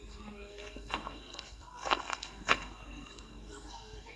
Sound effects > Animals
BIRDFowl-Samsung Galaxy Smartphone Rooster, Morning Crow, X3 Nicholas Judy TDC
A rooster crowing three times. Recorded at Hanover Pines Christmas Tree Farm.
crow, wake-up, rooster, cockerel